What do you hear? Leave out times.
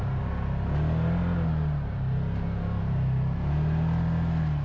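Can-Am Maverick side-by-side's engine running under way.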